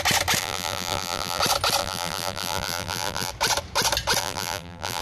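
JLS Beretta RX-4 airsoft electric gun with its stock motor firing a rapid, even string of shots, about six or seven a second, each a sharp snap of the gearbox cycling; the string breaks briefly near the end, then picks up again.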